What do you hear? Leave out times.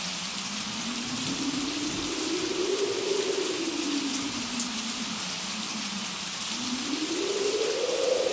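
A steady rain-like hiss.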